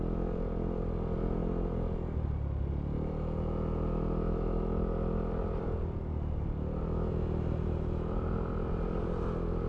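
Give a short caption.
Sport motorcycle engine running at riding speed, heard from the rider's own bike.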